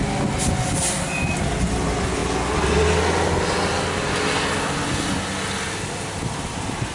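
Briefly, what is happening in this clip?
Gusty wind buffeting the microphone during a severe thunderstorm, loud and uneven.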